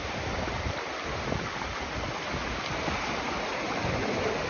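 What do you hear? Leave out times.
Sea waves breaking and washing up a pebble shore, with gusts of wind buffeting the microphone.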